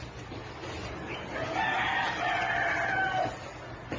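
A faint, single drawn-out bird call, plausibly a rooster crowing, about two seconds long, starting about one and a half seconds in, with a short break before a longer held final note.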